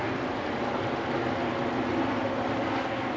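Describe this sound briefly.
Electric freight locomotive and a long rake of container wagons passing on the Tokaido Main Line.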